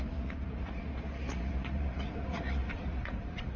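Steady low outdoor rumble with scattered light clicks and ticks; a faint steady tone runs under it and stops near the end.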